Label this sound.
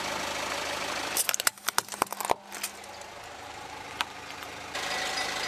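crushed plastic toy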